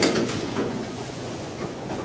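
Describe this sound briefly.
Elevator sliding doors with a few sharp knocks.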